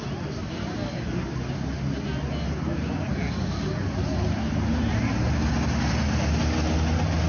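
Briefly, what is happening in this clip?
Road traffic on a street, a steady rumble of passing vehicles.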